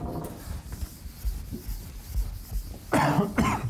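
An eraser rubbing across a chalkboard as it is wiped clean, followed near the end by two loud coughs about half a second apart.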